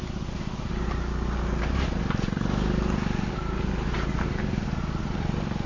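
Motor scooter's small engine running under load while it is pushed from behind to help it along, its level swelling a little about a second in.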